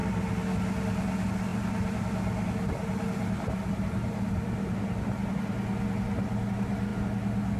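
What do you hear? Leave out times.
GM 6.5-litre turbo-diesel V8 in a heavily loaded Chevrolet C3500HD, pulling steadily up a grade in third gear with the torque converter locked. Heard from inside the cab as a constant, even engine drone under load.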